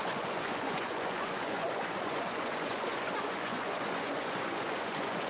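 Shallow rocky stream rushing over stones in a steady, even wash of water noise. A thin, steady high-pitched tone sits above it.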